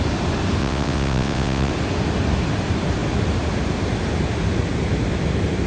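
Dettifoss waterfall pouring with great force: a steady, dense rushing with a strong low rumble.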